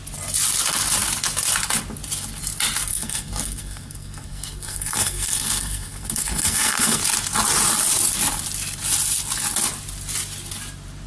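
Plastic cling film being peeled off the rim of a glass bowl and crumpled in the hand, crinkling in irregular bursts with sharp crackles, in two main spells, the second and louder one from about five seconds in.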